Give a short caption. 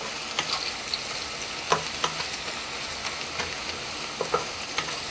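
Sliced onions sizzling in hot oil in a frying pan, stirred with a wooden spatula that scrapes and knocks against the pan now and then. The onions are softening and just beginning to change colour.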